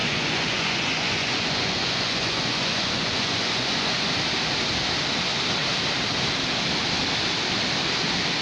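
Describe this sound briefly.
Waterfall and river water rushing over rocks: a steady, unbroken rush of falling water that holds at one level throughout.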